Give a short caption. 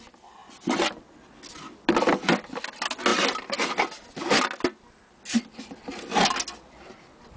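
Irregular clatter of objects being handled close to the microphone: bursts of clicks, knocks and light metallic rattling with short pauses between them.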